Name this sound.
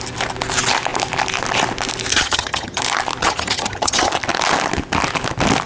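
foil wrapper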